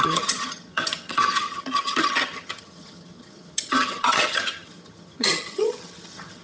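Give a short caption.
Metal spoon scraping and knocking against a plastic food-processor bowl, tapping out a blended onion-and-herb paste onto a china plate. The sharp knocks and clinks come in irregular clusters.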